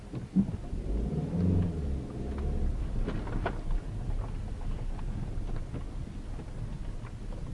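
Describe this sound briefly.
Cabin sound of a Hyundai Tucson JM with the 2.0 petrol engine driving slowly over a rough dirt road. A low rumble of engine and tyres runs throughout, with scattered knocks and rattles as the car goes over bumps.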